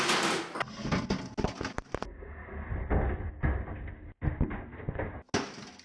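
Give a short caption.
A hammer repeatedly striking and smashing a gutted appliance, metal banging and glass breaking.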